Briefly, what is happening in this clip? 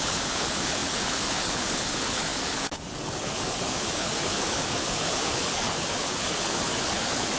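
Loud, steady rush of water from waterfalls and a mountain torrent pouring through a narrow rock gorge.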